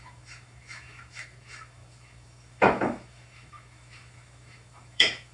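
A faint steady low hum with scattered soft clicks, and two sharper knocks, about two and a half seconds in and again near the end.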